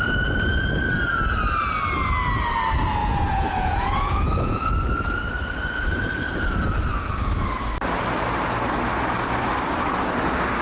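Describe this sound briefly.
Fire engine siren on a MAN TGM rescue pump sounding a slow rising-and-falling wail.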